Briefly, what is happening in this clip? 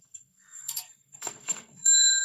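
Short plastic knocks, clicks and scrapes as the drain-pump filter cap of a front-load washing machine is pushed back into its housing and turned in by hand.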